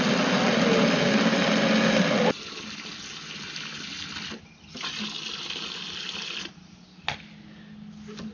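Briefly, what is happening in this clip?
Water from a garden hose pouring into a plastic watering can.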